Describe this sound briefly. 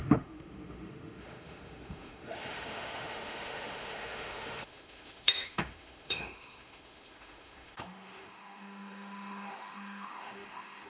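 Stick blender puréeing cooked potatoes and carrots in a pot.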